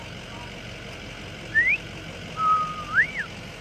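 A two-part wolf whistle: a short rising whistle, then a held note that swoops up and falls back down.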